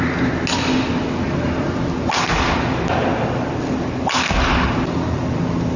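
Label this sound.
badminton racket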